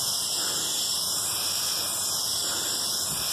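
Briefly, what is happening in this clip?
Aerosol spray can of semi-gloss ceramic paint hissing steadily as it sprays.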